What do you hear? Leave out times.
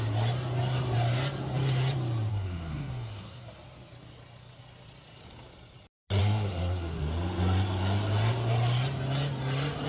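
Off-road 4x4's engine revving hard under load on a rocky climb, wheels spinning on loose stone.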